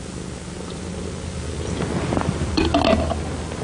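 Bubble soap poured quietly from a glass jar into a shallow metal pan, followed by a few light clicks of the glass jar being handled about three seconds in.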